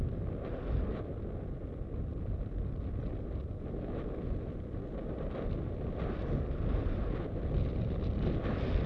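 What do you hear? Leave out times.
Wind rushing over the microphone of a camera on a mountain bike moving along a paved road, a steady low rumble.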